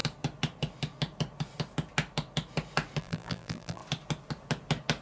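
Spice shaker of curry powder clicking in a quick, even rhythm, about six clicks a second, as it is shaken out over a mixing bowl.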